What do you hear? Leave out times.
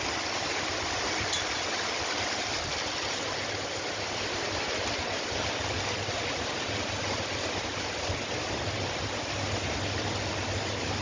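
Heavy rain pouring down, a dense steady hiss.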